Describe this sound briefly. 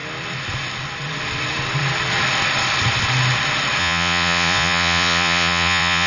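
Kawasaki ZX10R motorcycle pulling away and accelerating, its engine pitch rising through a couple of gears.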